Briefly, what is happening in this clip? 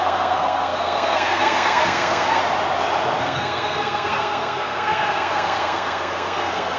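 Steady ambient noise of a football match in an empty stadium, with faint shouts of players on the pitch.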